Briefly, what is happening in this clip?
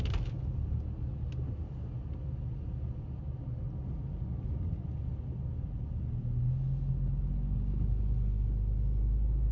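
Steady low drone of a car's engine and tyres heard from inside the cabin on a wet road.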